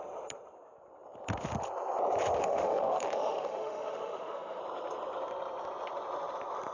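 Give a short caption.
Motorized Thomas toy engine running along plastic track: a steady whirr of its small motor and wheels.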